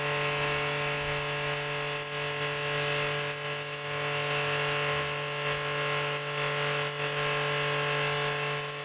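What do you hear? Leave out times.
High-pressure washer running steadily: the pump motor hums under the hiss of the water jet spraying onto a concrete floor.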